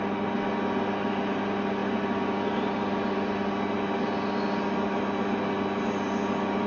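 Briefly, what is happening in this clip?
Optimum D180x300 mini lathe running at steady speed, its motor and drive giving a constant whine, while a drill bit held in the tailstock chuck bores into the turning workpiece.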